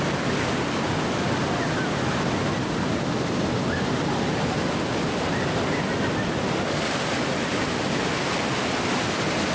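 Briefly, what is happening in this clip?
Ocean surf breaking along a rocky shoreline: a steady, loud wash of waves with no pauses.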